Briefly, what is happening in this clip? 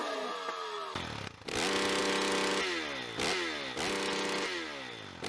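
Dirt bike engines revving up and down in repeated bursts as they claw up a steep dirt single track.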